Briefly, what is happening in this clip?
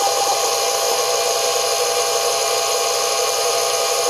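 Metal lathe running steadily at speed, a steady whine with one clear tone over machine noise. It is spinning a steel rod cut from an old bolt while it is polished to size with wet-and-dry abrasive paper.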